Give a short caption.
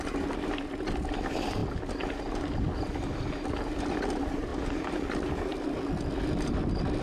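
Mountain bike riding down a dirt singletrack: tyres rolling over the dirt and the bike rattling over bumps, under a steady hum.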